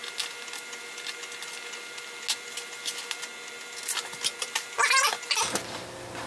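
Handling noise as metal spring flying wires are hooked onto a foam model airplane's tail: a few sharp clicks, then a brief squeaky, crackly scrape about five seconds in.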